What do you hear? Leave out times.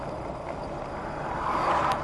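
Car driving noise picked up by a dashcam: a loud, steady low rumble with several sharp clicks.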